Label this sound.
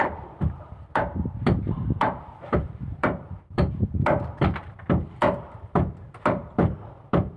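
hammer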